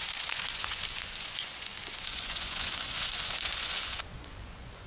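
Paneer tikka skewers sizzling in oil on a hot tawa: a steady hiss with scattered crackles that drops off suddenly about four seconds in.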